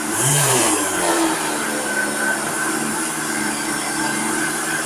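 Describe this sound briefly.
LG 1800W canister vacuum cleaner running with a steady hum, its motor pitch rising and falling in about six louder surges that sound like a car engine revving. The owner suspects a ball bearing in the rotating ring is dragging with too much friction, possibly from dust, causing the vibration sound.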